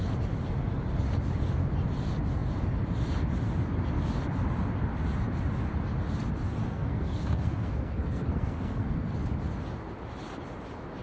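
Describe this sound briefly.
Handling and rubbing noise on a hand-held phone microphone while walking on asphalt.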